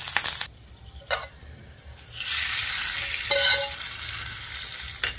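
Hot oil sizzling as dry red chillies and curry leaves drop into a pan of browned cumin, a short hiss. Then a longer sizzle as the hot tempering is spooned from the pan onto the chutney, with a metal spoon scraping and clicking against the pan.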